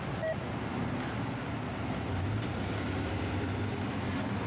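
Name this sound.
traffic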